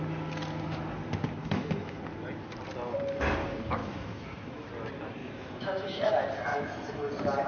The walk from check-in to over-sized luggage check-in, up onto the balcony above the main arrival hall and back through a small cafe into the line for security screening.
Leinfelden-Echterdingen, Germany, 20 May, ~11:00